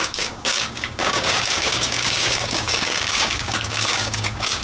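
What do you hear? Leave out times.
Aluminum foil crinkling and crackling as hands press and tuck it down around the edges of a baking pan.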